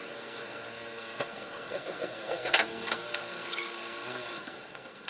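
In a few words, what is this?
hand tools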